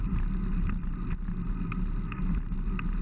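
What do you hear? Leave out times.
Steady wind rush and road noise on the microphone of a camera riding along on a road bicycle at speed on asphalt.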